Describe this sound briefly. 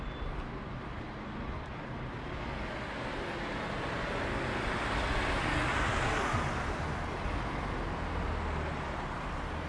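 City street traffic: a steady rumble of road vehicles.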